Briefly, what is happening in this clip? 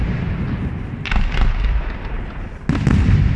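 Aerial fireworks display.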